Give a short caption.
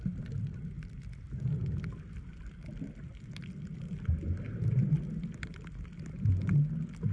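Underwater sound picked up by a camera held below the surface over a coral reef: a muffled low rumble of moving water that swells and dips irregularly, with faint scattered clicks.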